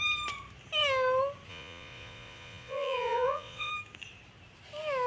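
Domestic cat meowing repeatedly: three drawn-out meows, each dipping then rising in pitch, with two short, higher calls in between.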